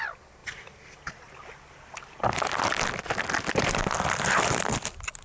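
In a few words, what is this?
phone handling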